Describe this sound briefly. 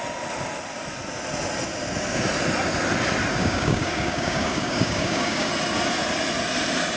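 Small model jet turbine running at low power while the model taxis: a high thin whine over a steady exhaust rush.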